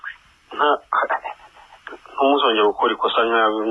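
Speech only: a voice talking in short phrases, heard through a narrow, tinny telephone line.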